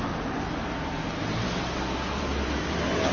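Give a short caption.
A motorcycle engine idling.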